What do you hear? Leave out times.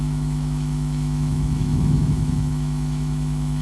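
Steady electrical mains hum.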